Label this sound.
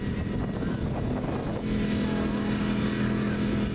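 truck engine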